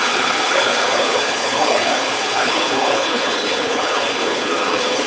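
A motor-driven blower running steadily, a constant rushing whir with no changes in pitch or rhythm.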